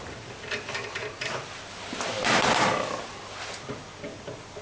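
Metal clicks and rattles of a steel injector clamping device being adjusted by hand, with a quick run of several sharp clicks about two and a half seconds in.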